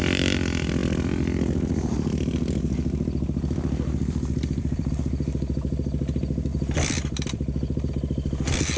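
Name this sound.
ATV engine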